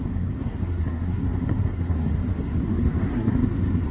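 A 2015 Triumph Tiger 800's three-cylinder engine running at low revs on dirt, heard from the rider's helmet camera, with a slight rise in revs about three seconds in.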